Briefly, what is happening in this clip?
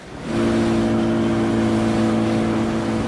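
Outboard motor of a rubber inflatable boat running steadily at speed, with water rushing and splashing along the hull.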